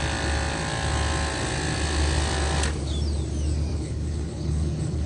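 Small 12-volt portable air compressor running with a steady buzzing hum, pushing air through a smoke jug into the engine for a vacuum-leak smoke test. A brighter buzz rides over the hum for about the first three seconds and stops with a click.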